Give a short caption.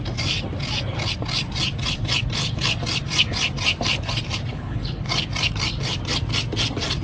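Fresh coconut meat being scraped out of a half shell with a hand scraper.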